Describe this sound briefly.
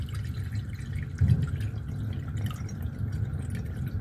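A short chime opens.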